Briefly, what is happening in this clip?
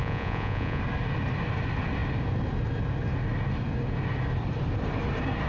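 Steady running noise of a TGV Duplex high-speed train heard inside the carriage, a continuous rumble and hiss.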